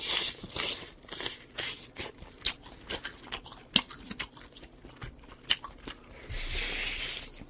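Close-miked biting and chewing of grilled chicken: a bite, then a run of short, sharp crunching clicks as it is chewed, with a longer soft hiss about six and a half seconds in.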